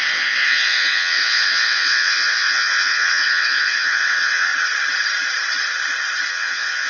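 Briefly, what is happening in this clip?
Philips Series 3100 automatic espresso machine frothing milk through its milk carafe for a cappuccino.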